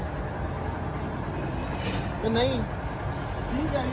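Steady low engine rumble, with a voice heard briefly about two and a half seconds in.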